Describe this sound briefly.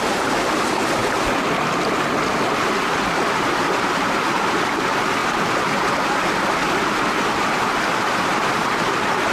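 Shallow, rocky stream running over stones: a steady rush of water.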